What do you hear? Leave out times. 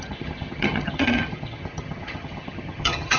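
Metal spoon clinking and scraping against a kadai while a runny curry is stirred.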